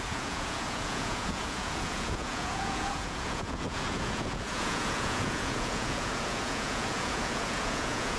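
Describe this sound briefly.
Wind buffeting the microphone: a steady rushing noise with a restless low rumble underneath.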